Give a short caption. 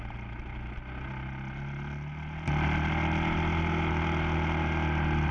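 Motorcycle engine on the move.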